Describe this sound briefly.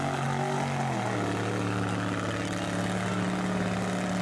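Lifted mud truck's engine running at high revs under full throttle through a mud pit.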